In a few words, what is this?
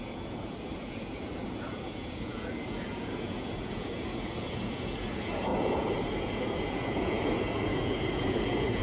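subway train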